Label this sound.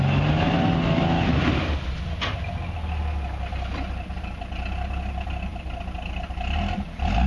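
vehicle engine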